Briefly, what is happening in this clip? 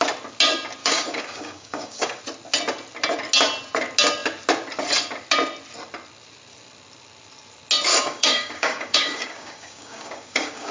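A spoon scraping and clicking against a nonstick pot as diced apple is stirred in ghee, in quick repeated strokes.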